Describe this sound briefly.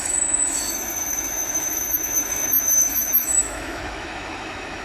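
SNCF track-tamping machine convoy rolling past slowly with a steady low rumble of engine and wheels.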